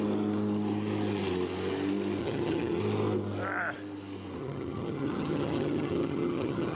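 Makita DLM382 cordless lawn mower's electric motor and blade running steadily while cutting tall, overgrown grass. About halfway through the pitch and level dip briefly, then pick back up.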